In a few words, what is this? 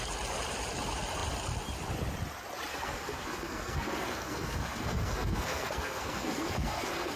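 boat hull water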